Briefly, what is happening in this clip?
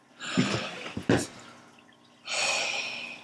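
A man lets out two heavy breaths.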